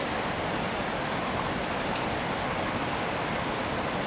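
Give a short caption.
Rushing water of a fast, rocky stream tumbling over boulders, a steady wash of noise.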